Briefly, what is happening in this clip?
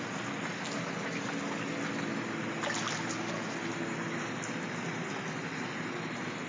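Steady hiss of rain and water around a flooded house, with a few sharp knocks, the loudest late on.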